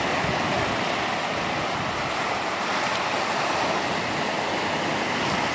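Ocean surf breaking and washing in over shoreline rocks, a steady wash of water noise.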